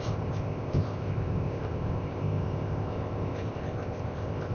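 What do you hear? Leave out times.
Graphite pencil scratching and rubbing across sketch paper in repeated drawing and shading strokes, over a steady low hum.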